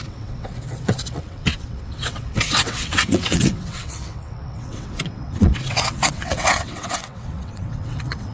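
Scattered handling sounds of work under a car: rustling, scraping and light metallic clinks, with one sharp knock about five and a half seconds in, over a steady low hum.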